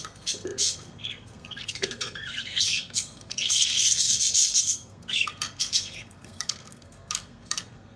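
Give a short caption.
Budgerigars chattering and squawking in about four bursts, with many quick clicks between them from beaks pecking at soaked corn in a plastic dish.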